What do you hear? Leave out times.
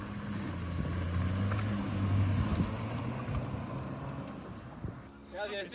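A hatchback car driven hard through a dirt slalom comes closer and grows louder.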